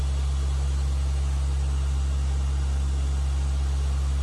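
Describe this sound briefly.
Lockheed C-130 transport's four turboprop engines and propellers droning steadily in cruising flight, heard loud inside the flight deck.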